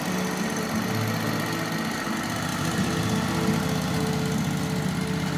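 Wood-Mizer LT15 portable sawmill running steadily, its engine driving the band blade through a log mid-cut.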